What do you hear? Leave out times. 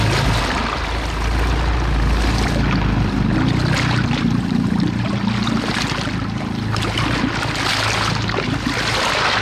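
16-foot motorboat's 40 hp engine pulling up to a stop: it runs steadily.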